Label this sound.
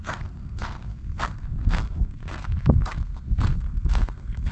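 footsteps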